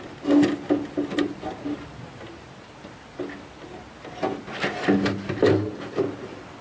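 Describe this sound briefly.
A large CPU daughterboard being lowered into its card guides and pushed into the motherboard slot of a computer chassis: scattered clicks, knocks and light scrapes of board on metal.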